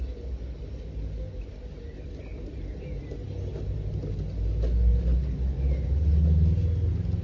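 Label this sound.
model train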